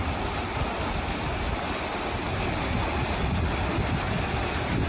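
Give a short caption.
Steady rushing of a river's flowing water, with wind gusting on the microphone as an irregular low buffeting.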